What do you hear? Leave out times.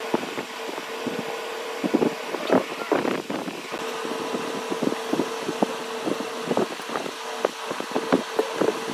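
Handheld trim router whining at high speed as its bit cuts wood, the pitch dipping under load and recovering again and again.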